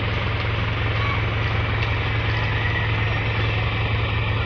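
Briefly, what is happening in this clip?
A motor vehicle's engine idling steadily, a constant low hum with no change in speed.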